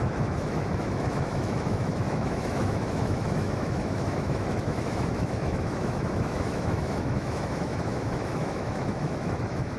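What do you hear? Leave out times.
Steady, loud wind rush buffeting a helmet-mounted camera's microphone as a mountain bike rides fast down a dirt and gravel track, mixed with the rumble of the bike on the rough ground.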